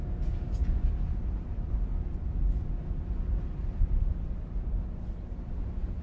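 Car ferry's engines running with a steady low rumble and a faint hum over it.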